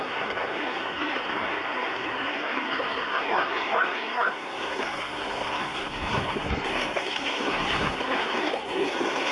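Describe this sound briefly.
Zebras wading across a shallow river, their legs splashing steadily through the water.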